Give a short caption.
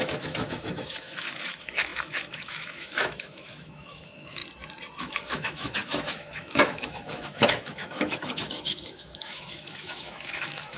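Knife cutting along the back of a raw mackerel while rubber-gloved hands handle the fish: irregular scraping and rubbing, with a few sharp clicks.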